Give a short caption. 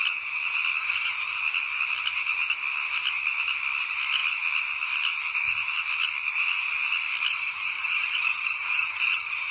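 A dense, steady chorus of calling frogs, used as night ambience.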